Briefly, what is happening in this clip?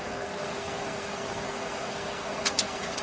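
Steady cockpit background noise in a Boeing 737 Classic flight simulator during the climb.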